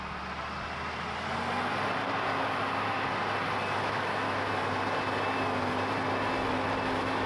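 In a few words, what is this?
tractor engine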